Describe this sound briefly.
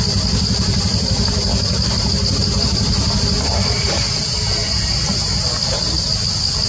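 Steady, unbroken drone of forest insects, a single high whine holding one pitch.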